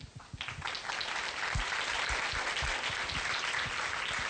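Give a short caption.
Audience applause.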